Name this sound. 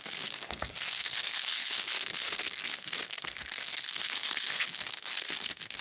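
foil wrapper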